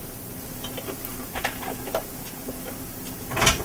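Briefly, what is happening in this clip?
A few short, sharp exhalations blown through pursed lips by a man throwing punches, over quiet room tone.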